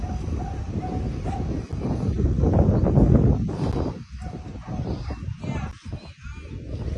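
Wind buffeting a phone microphone outdoors, a heavy low rumble that eases about halfway through, with a few short, faint pitched calls in the second half.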